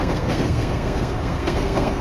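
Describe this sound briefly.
Running noise heard inside an electric commuter train on the move: a steady rumble of wheels on rail with a faint steady whine.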